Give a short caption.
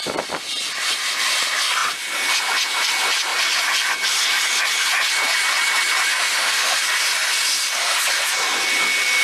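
Metro dog-hair dryer blower running with a steady rushing hiss and a faint high motor whine. It is blasting leaf and grass debris out of a lawn-tractor engine's cooling fins.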